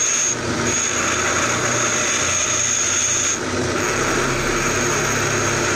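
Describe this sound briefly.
Bench drill press running with a conical cutter cutting into an aluminium piston held against it by hand: a steady machining whine with a high screech that comes and goes as the cutter bites, and a few brief dips where it eases off. The piston is being relieved so the connecting rod of a big-bore kit can pass.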